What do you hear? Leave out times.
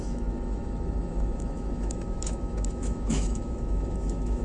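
Cabin noise of an Airbus A320neo taxiing: a steady engine hum and deep rumble with a few constant tones. Small clicks and rattles are scattered through it.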